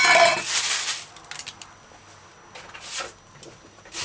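Stainless steel mixing bowl set down on a countertop, ringing briefly for about a second, followed by a few faint knocks.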